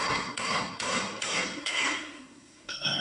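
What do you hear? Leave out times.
Hammer striking a steel punch held against a damaged wheel stud to drive it out of the front hub.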